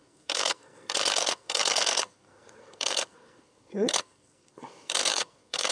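Canon DSLR shutter firing in high-speed continuous bursts: six short runs of rapid clicks with brief gaps between them.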